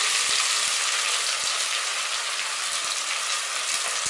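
Sliced onions sizzling steadily as they fry in hot mustard oil in a pot.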